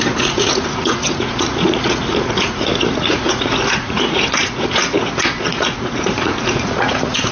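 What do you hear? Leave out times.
A man biting and chewing a slice of pizza close to the microphone: a dense, continuous run of small mouth clicks and crust sounds. A faint low hum sits underneath.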